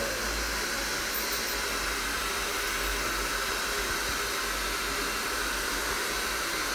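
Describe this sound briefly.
Handheld hair dryer blowing steadily, a constant rushing hiss with no breaks.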